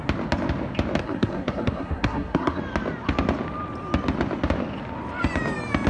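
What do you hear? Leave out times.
Fireworks display going off: many sharp bangs and crackles in quick succession, with crowd voices underneath.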